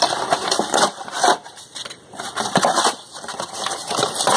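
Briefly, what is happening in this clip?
A thin cardboard hair-dye box being ripped up by hand, in irregular bursts of tearing and crackling with short pauses between them.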